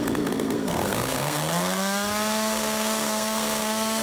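Komatsu G365 36cc two-stroke chainsaw being test-run. Having just fired up, its revs drop back in the first second; then the throttle is opened and it climbs to high revs, held steady.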